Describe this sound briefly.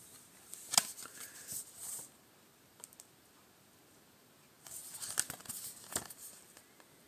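Plastic shrink-wrap on a CD sleeve being torn open and crinkled by hand, in three bouts of crackling.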